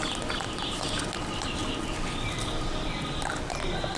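Italian greyhound nosing and mouthing a plastic Easter egg on dirt, working at it to get the treat inside: irregular small clicks and taps of the plastic shell over a faint steady outdoor background.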